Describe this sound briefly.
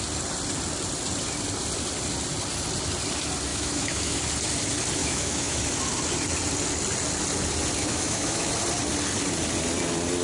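Steady rushing noise, like flowing water.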